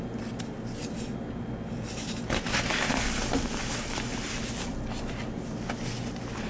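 A crumbly powder lump packed with glitter crushed by hand. A sharp crack about two and a half seconds in is followed by a second of crackling as it crumbles, with soft rustling of loose powder under the fingers around it.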